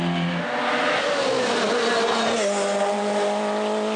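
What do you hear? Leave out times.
Rally car engines revving hard and dropping off again and again through tight hairpins.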